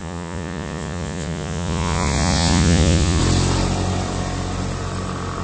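A road vehicle going past, its sound swelling to a peak about three seconds in and then fading, over a steady low hum.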